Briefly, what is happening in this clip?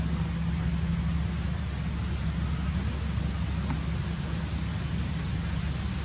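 Outdoor forest ambience: insects keep up a steady high-pitched trill.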